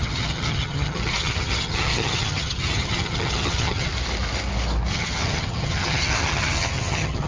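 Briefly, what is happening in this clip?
Crumpled aluminium foil and butcher paper crinkling and rustling as gloved hands pull them open around cooked beef ribs, over a steady low rumble.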